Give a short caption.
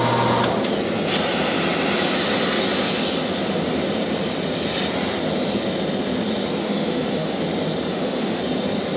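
Steady machine noise.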